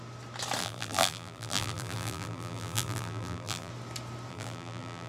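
A Panini Prizm basketball card pack being torn open and its cards handled: a scatter of small crinkles and clicks.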